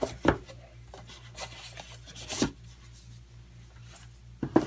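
Cardboard packaging being handled: a box sliding and rubbing, with three short scrapes and knocks, about half a second in, halfway through and near the end.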